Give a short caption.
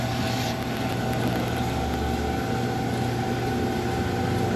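Coffee roaster's motors and fans running steadily with the cooling tray's stirring arms turning.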